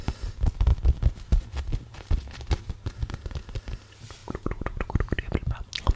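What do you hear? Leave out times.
Fast, close-up scratching and tapping on a microphone's foam windscreen.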